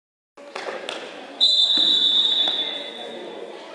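A referee's whistle blown in one long, loud, steady blast about one and a half seconds in, fading away over the next two seconds, over the voices and echo of a gym. A single sharp knock, like a bouncing basketball, comes about a second in.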